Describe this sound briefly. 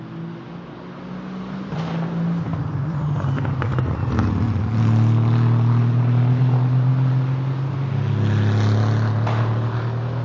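Aston Martin Vantage GT3 race cars' twin-turbo V8 engines accelerating hard at full throttle.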